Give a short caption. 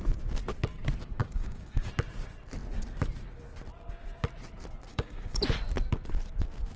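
Basketball dribbled fast on a hardwood gym floor in a between-the-legs, behind-the-back and freeze-dribble combo, a quick run of hard bounces.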